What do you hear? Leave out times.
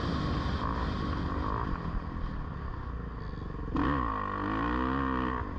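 2011 Kawasaki KX450F dirt bike's single-cylinder four-stroke engine running hard under race riding.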